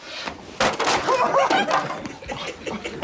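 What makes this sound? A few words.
chair breaking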